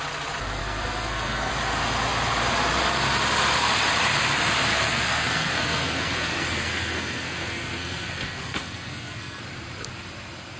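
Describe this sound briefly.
A Noto Railway NT100 diesel railcar coming closer and louder on the rails.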